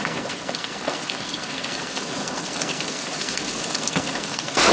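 Heavy rain pattering on a brick sidewalk. Near the end comes a sudden, very loud crack of a close lightning strike, the loudest sound here.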